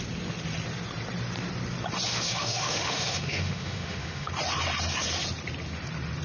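Pomeranian panting and breathing with its mouth open: a breathy hiss of about a second, repeating every two and a half seconds or so, over a steady low hum.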